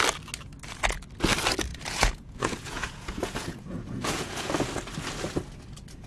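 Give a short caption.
Clear plastic shrink-wrap and foil card-pack wrappers crinkling and tearing in repeated bursts.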